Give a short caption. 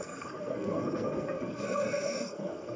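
Underwater scuba breathing through a regulator.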